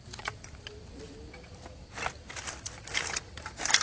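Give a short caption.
Scattered taps, knocks and scrapes of hand work on sandy ground, as bamboo sticks and tools are handled and dirt is scraped away, with a few brief ringing clinks among them.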